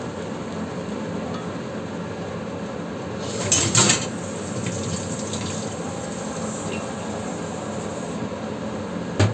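Mushrooms in cream sauce simmering in a cast-iron pan, a steady bubbling sizzle. A brief louder hiss comes about three and a half seconds in, and a single knock near the end.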